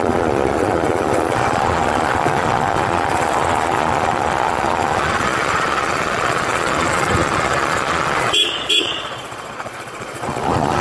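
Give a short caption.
Motorcycle running along a road.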